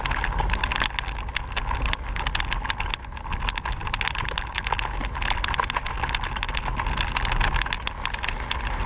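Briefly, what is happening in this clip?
Mountain bike ridden over a loose gravel track, picked up by a camera mounted on the bike. A steady rumble of wind and tyres runs throughout, with constant rattling and small jolts from the rough surface.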